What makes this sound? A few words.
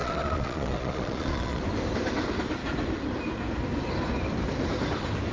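freight train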